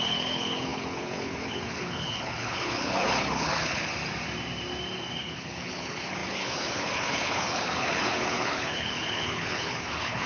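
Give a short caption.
Congested road traffic: a steady mix of engine and tyre noise.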